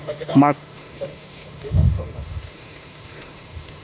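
Insects in the grass chirping with a faint, high, evenly pulsed trill that runs on steadily, with a soft low thump about two seconds in.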